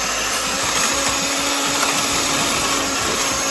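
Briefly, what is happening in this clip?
Electric mixer motor running at a steady speed, beating butter and brown sugar together (creaming).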